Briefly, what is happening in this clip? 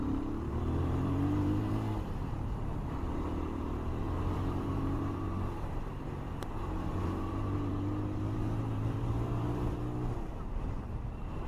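Bajaj Pulsar 220F's single-cylinder engine heard from the rider's seat while riding. Its note rises several times as the throttle is opened and drops back between rises, over a steady rush of wind on the microphone.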